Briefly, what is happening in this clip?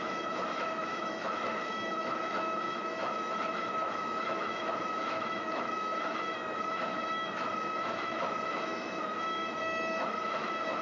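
Hydraulic forging press running: a steady whine with overtones over a noisy hum while hot steel sits between its dies.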